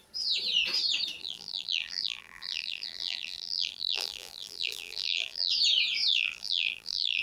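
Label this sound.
pigeon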